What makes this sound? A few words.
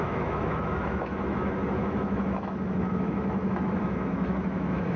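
locomotive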